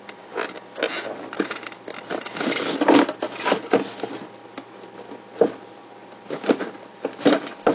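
A cardboard die-cast model car box being handled by hand: irregular taps, scrapes and knocks, with a sharper knock about two and a half seconds in and another near the end.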